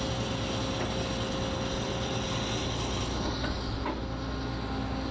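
Diesel engine of a John Deere 9770 STS combine running steadily, with one small knock about four seconds in.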